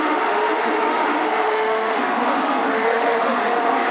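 Legend race cars' Yamaha 1200 cc four-cylinder motorcycle engines running around the oval, a steady engine drone with several pitches layered together.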